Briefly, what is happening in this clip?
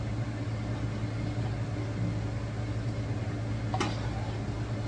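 Steady low hum of a kitchen range hood fan, with three brief light clinks of cookware as a pot of boiled pineapple is tipped into a canning pot.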